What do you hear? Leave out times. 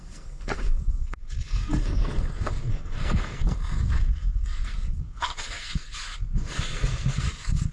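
A trowel scraping and knocking against a metal basin as cement mortar is scooped and worked, in irregular strokes.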